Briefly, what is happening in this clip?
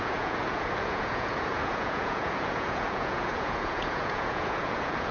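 Steady rushing of water, an even roar that does not change.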